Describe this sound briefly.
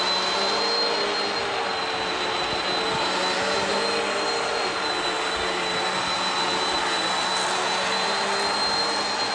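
Bissell CleanView Swivel Pet upright vacuum running steadily on carpet with a high whine.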